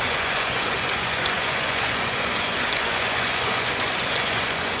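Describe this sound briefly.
HO scale model coal train rolling past close by: a steady hiss of small metal wheels on the track with a scatter of sharp clicks from the wheels on the rails.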